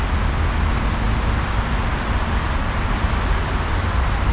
Quai du Commerce, France - Lyon Vaise Stade boucaud
Lyon Vaise, stade Boucaud, nuit tombée, rumeur de la ville et quelques footballeur - Zoom H6, micros internes.